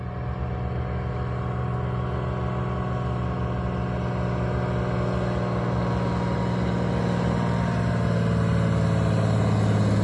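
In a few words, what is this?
propeller airplane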